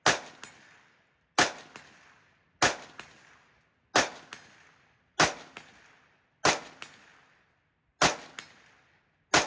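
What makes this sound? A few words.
rifle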